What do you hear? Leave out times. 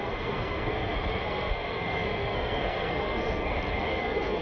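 Jet engines of several F-15E Strike Eagles idling on the ground: a steady, loud rumble with a constant high whine.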